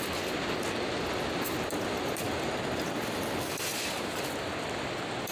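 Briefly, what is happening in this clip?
Metal chopsticks clinking against a stainless steel cup a few separate times, over a steady hiss.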